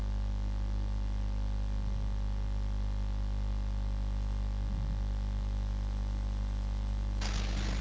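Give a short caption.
Steady electrical hum, a low buzz of evenly spaced steady tones.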